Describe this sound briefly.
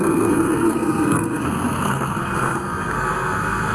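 Electric food chopper running, its motor spinning the blade through meat in a stainless steel bowl. It starts abruptly and runs steadily.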